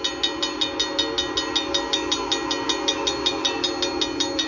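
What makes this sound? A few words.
steam train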